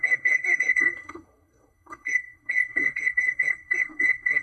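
Maytag oven control panel beeping in quick runs of short, high beeps, about five a second, each beep one step of the timer counting up as the plus button is pressed to set it to 30 minutes. There is a short pause between a first brief run and a longer second run.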